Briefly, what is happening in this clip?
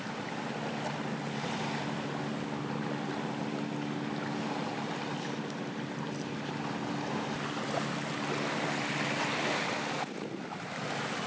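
Wind on the microphone over the rush of surf.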